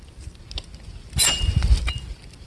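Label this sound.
ferro rod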